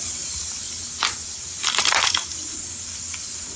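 Bath bomb fizzing in a tub of water, a steady faint hiss, with brief sharp splashes and clicks as a hand moves the plastic toy capsule in the water, once about a second in and several more around two seconds in.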